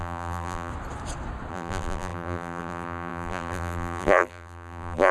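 A dog barks once, loudly, about four seconds in, with a second bark starting right at the end, over a steady low background noise.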